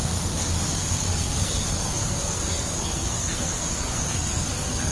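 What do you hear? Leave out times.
Insects chirring steadily in a high, continuous trill, over a low rumble and a few faint scattered ticks.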